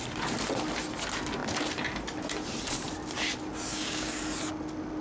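Papers handled on a desk and a felt-tip marker scratching across paper as items on a list are crossed out, with a longer scratchy stroke about three and a half seconds in.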